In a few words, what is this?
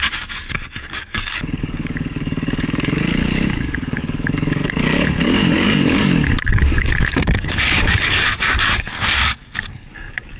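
dirt bike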